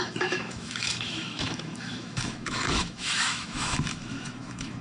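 A dagger blade slitting the clear packing tape along a cardboard box's seam, with scratchy cutting and several knocks from handling the box. The loudest is a sharp knock just before three seconds in.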